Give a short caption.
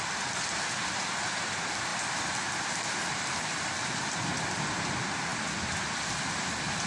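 Heavy downpour falling steadily on wet brick paving and garden shrubs, an even, continuous hiss of rain with little wind.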